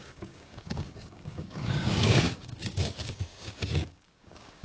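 Rocks being picked up and carried by hand for a fire ring: irregular scraping and rustling with a few sharp knocks of stone on stone, loudest about two seconds in.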